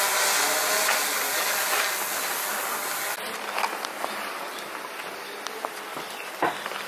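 Outdoor background: a steady high hiss that fades and drops away about three and a half seconds in, with a few sharp clicks scattered through it.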